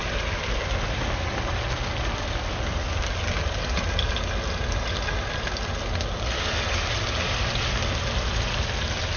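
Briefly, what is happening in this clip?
Blackfin tuna searing in hot oil in a nonstick frying pan, a steady dense sizzle.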